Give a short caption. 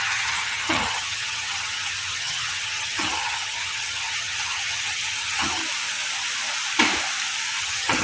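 Steady hiss of falling rain, with about six louder single drops striking close by.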